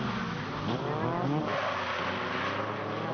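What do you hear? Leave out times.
Drift cars sliding through corners: engines revving up and down hard with tyre squeal and skidding.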